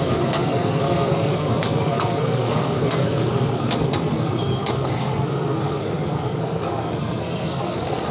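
Metal spatula clinking and scraping on a flat steel griddle, a string of sharp clinks in the first half, then fewer, over a steady low rumble.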